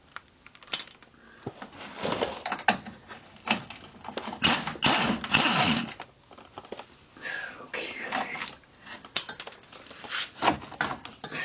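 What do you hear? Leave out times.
Metallic clanking and clinking as a steel stabilizer bar and its clamp bolts are worked loose under a car.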